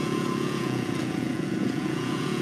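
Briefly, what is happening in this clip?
Dirt bike engine running while riding along a gravel road.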